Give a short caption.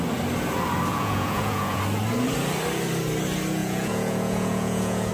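Diesel engine of a 4x4 revving hard under load as it climbs a muddy, rutted slope, its pitch rising and stepping up and down several times as the throttle changes.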